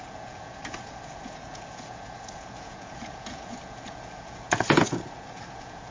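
Short clatter of metal handling clicks about four and a half seconds in, the loudest sound, as a small hex driver is worked at and taken off the split clamp's screw. There is a faint click about half a second in, over a steady background hum.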